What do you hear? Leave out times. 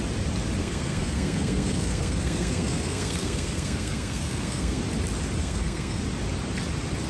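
Thunder rumbling over steady rain.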